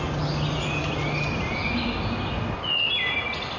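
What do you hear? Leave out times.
Outdoor ambience: small songbirds chirping over and over, short calls that often slide down in pitch, over a steady background hiss.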